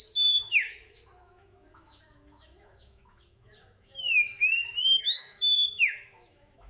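Oriental magpie-robin (kacer) singing two loud phrases about four seconds apart. Each is a run of clear whistled notes stepping up in pitch and ending in a quick downward slur, with softer chirps between the phrases.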